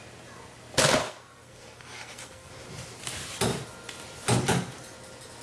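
A few short knocks and clatters, the loudest about a second in and two more in the middle, over a low steady hum.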